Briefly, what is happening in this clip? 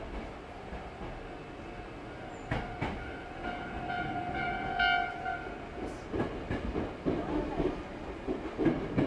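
Hankyu 6300 series electric train running, heard from inside the car, with steady running noise and knocks from the wheels over the track.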